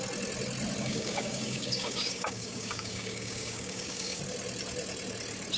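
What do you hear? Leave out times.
Car engine idling quietly.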